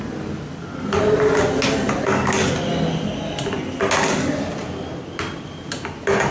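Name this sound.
spoon stirring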